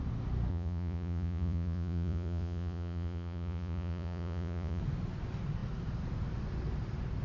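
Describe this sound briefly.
City street traffic: cars and motorbikes passing on the road.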